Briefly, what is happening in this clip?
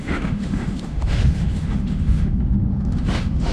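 German Shepherd panting close to a camera strapped to its body, with irregular clicks and rubbing from its movement.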